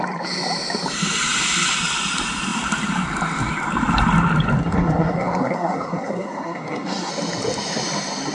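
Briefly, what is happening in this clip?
Scuba diver breathing through a regulator underwater: a hiss on each inhale.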